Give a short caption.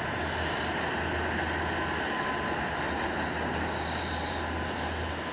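Jet aircraft engine noise across an airport apron.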